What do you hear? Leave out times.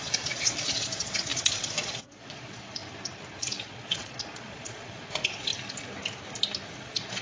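Battered onion rings deep-frying in hot oil.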